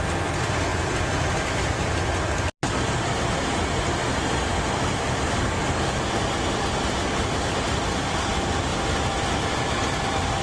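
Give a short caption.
Inside the cab of a BDZ class 44 Škoda electric locomotive running at speed.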